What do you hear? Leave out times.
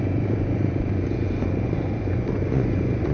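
Outboard motor on a small inflatable boat running under way.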